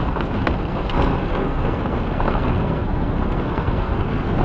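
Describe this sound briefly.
Steady rumble of a vehicle driving over a rough gravel road, with tyre and wind noise and occasional sharp knocks from the bumpy surface.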